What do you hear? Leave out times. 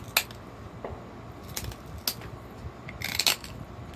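Sharp clicks and snaps at irregular intervals as flakes are pressed off the edge of a cherry quartz slab with a hand-held pressure flaker, a few of them louder.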